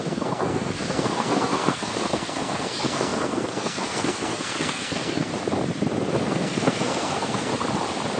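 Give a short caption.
Ocean surf breaking and washing in rough water, with wind buffeting the microphone.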